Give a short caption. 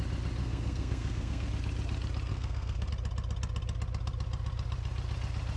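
Harley-Davidson Road Glide V-twin engine idling hot, its oil at about 200 degrees, with a steady low beat.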